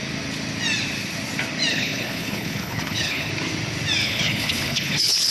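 Animal calls: a short, falling squeak repeated about once a second over a low steady hum, then a louder, harsh squeal shortly before the end.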